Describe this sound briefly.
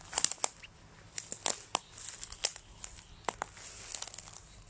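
Irregular crackling and rustling close to the microphone: many small sharp crackles, spaced unevenly.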